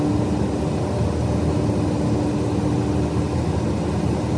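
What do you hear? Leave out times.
Steady mechanical hum inside a truck cab.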